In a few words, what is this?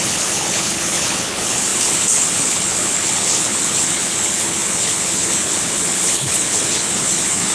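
hiss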